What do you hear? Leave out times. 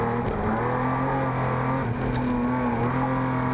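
Folk race car's engine working hard, heard from inside the stripped cabin, its pitch climbing and falling again and again as the driver accelerates, lifts and shifts through the gears. Tyre and gravel noise runs underneath, with scattered sharp clicks.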